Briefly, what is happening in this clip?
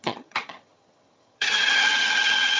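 Bandsaw cutting through a thick block of wood: a steady, loud rasp of the blade with a couple of whining tones that shift in pitch as the wood is fed.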